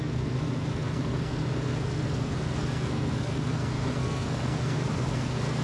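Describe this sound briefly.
Claas Mega Dominator 204 combine harvester running steadily under load while threshing barley: a deep, even engine hum under the dense rushing clatter of the threshing and straw-handling machinery.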